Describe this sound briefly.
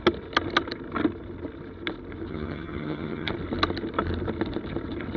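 Mountain bike setting off and riding a dirt forest trail: tyres rolling over dirt and leaves, with frequent clicks and rattles from the bike and wind rushing on the camera's microphone.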